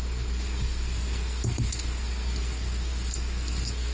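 Small metal parts of a Zabala double-barrel shotgun's action clicking as they are handled and fitted by hand: a quick cluster of two or three sharp clicks about one and a half seconds in, then a few fainter ticks, over a low steady hum.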